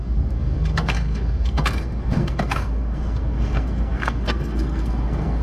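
Vending machine dispensing a selected item: a run of sharp clicks and rattling clatters as the product drops and the plastic retrieval flap is pushed open, over a steady low hum.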